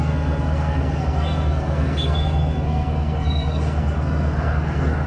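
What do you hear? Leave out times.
A large engine running steadily, a deep, even hum, with indistinct voices in the background.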